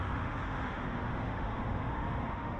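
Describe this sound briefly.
Road traffic on a multi-lane road.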